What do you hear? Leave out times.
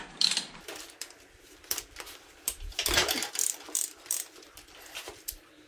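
Hand ratchet wrench clicking in short irregular runs, with metal clinks of sockets, as the transmission's E-Torx bolts are broken loose by hand.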